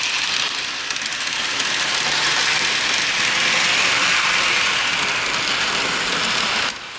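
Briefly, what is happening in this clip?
HO-scale Tyco train running around its track: a steady rushing clatter of small wheels on the rails and the locomotive's motor, swelling and fading as the train passes close by and moves off around the loop.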